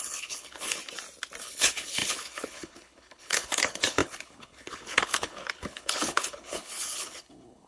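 A cardboard trading-card collection box being opened and its clear plastic insert handled: rapid crackling and crinkling with sharp clicks, dying down near the end.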